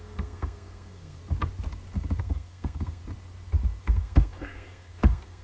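Typing on a computer keyboard: irregular key clicks in short clusters, over a steady low hum.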